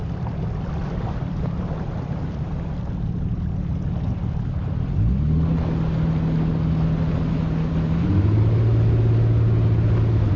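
Bass boat's outboard motor running at low speed, with water and wind noise. About halfway through its pitch rises and holds, then shifts again a few seconds later, as the throttle is worked near the ramp.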